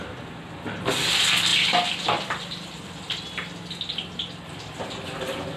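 A short rush of running water about half a second in, lasting around a second, followed by a few light clinks of steel dishes over a steady low hum.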